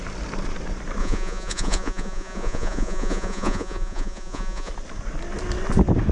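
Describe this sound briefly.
Mountain bike rolling down a rocky dirt trail: tyres crunching over loose stones, with sharp knocks and rattles from the bike over bumps and wind buffeting the microphone.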